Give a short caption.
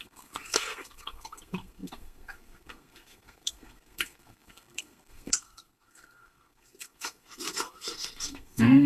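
Metal forks clicking and scraping against dishes as cake is eaten, in many short, irregular taps.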